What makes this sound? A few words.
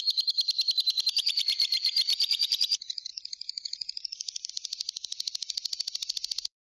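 lovebird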